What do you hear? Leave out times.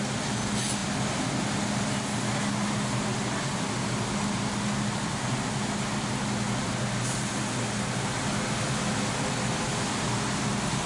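A stationary MTR M-Train standing at an underground platform with its doors open, giving a steady low hum.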